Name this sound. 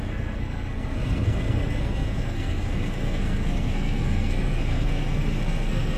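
boat engine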